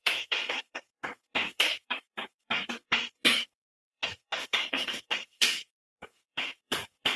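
Chalk tapping and scratching on a blackboard as characters are written: a quick run of short strokes, about four a second, with a brief pause about halfway through.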